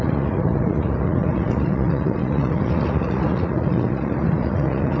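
Steady road and engine noise inside a moving pickup truck's cab, an even rumble with a low hum.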